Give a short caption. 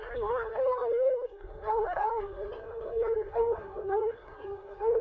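A pack of Grand Bleu de Gascogne hounds giving tongue on the hare's line.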